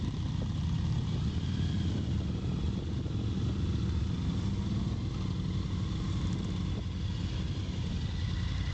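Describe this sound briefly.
Wind rush and engine noise from riding a Honda ADV 150 scooter among a group of motorcycles.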